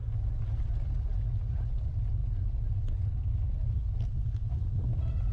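Heavy wind buffeting on the microphone of a bike-mounted camera while riding, a steady low rumble, mixed with the rattle of bicycle tyres on a wet gravel road.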